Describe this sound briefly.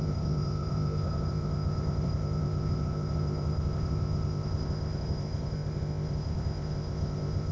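Helicopter engine and main rotor running steadily on the ground, heard from inside the cabin: a deep, even hum with a steady high whine over it.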